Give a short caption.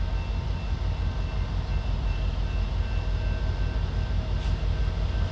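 Norfolk Southern EMD SD60E diesel locomotive approaching with a train and starting to pass, its deep engine rumble slowly growing louder.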